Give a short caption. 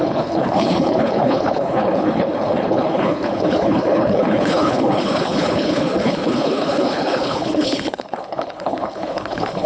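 Riding noise picked up by a cyclocross racer's onboard camera: a rushing mix of wind on the microphone and tyres rolling over the course, swelling and easing, with several brief dips.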